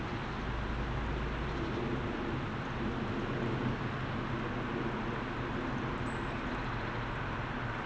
burg/wupper: parkplatz - the city, the country & me: parking lot
parking lot nearby the wupper river
the city, the country & me: november 27, 2013